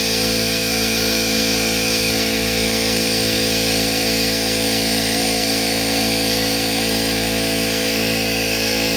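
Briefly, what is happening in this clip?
Air-fed gravity spray gun hissing steadily as it sprays single-stage paint, over a steady many-toned motor hum.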